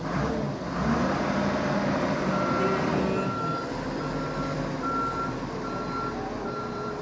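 Large forklift's engine running under load as it pushes wrapped lumber bundles into a shipping container. From about two and a half seconds in, its reversing alarm beeps steadily, a little faster than once a second: the forklift is backing up.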